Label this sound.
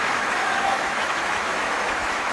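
audience applause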